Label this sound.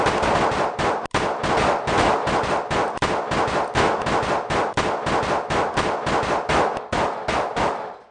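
gunfire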